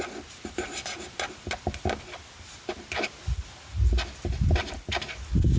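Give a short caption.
Fine-tip pen scratching across paper as letters are handwritten in short, quick strokes.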